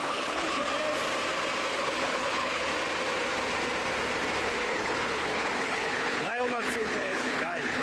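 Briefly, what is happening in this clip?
BMW M54 straight-six fitted with a G-Power supercharger making a full-throttle pull on a rolling-road dyno.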